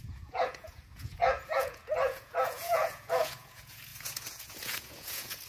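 Hunting dog barking on the trail, a quick run of about six barks between a half and three and a half seconds in.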